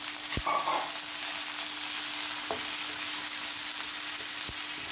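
Sliced onion and freshly added chopped tomato sizzling in hot oil in a nonstick kadai, stirred with a wooden spatula that scrapes the pan and knocks against it a few times. The tomato has just gone in over the softened onions, the start of a curry-leaf and coriander gravy base.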